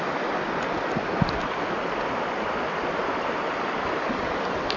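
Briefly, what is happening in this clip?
Steady rush of river water running over a shallow run.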